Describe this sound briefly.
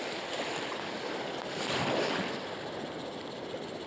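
Small waves breaking and washing up on a sandy shore, swelling and fading several times. A few sharp clicks cut through.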